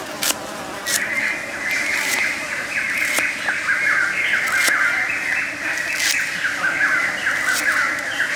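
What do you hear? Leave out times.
A kitchen knife slicing shallots and garlic on a wooden chopping board, with sharp knife knocks at irregular intervals.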